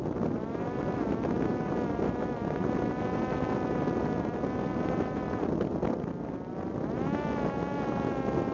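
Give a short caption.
Parrot Disco's electric motor and pusher propeller running with a steady high whine over a rumble of rushing air. The pitch sags and recovers a few times.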